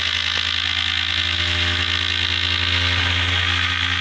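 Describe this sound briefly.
Homemade transistor pulse motor running at speed, its disc rotor spinning up to about 5,700 rpm.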